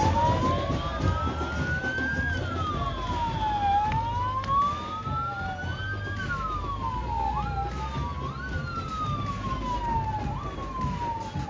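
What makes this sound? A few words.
siren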